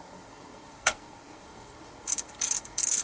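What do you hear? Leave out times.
Ratchet with a T30 Torx bit clicking as it undoes the oil pump pickup bolts.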